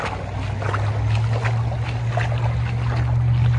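Creek water running and gurgling over a shallow, rocky riffle, with frequent small splashes, over a steady low hum.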